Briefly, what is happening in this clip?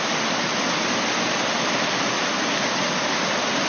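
Water fountain jets and falling-drop display splashing steadily into the basin, a continuous even rush of water.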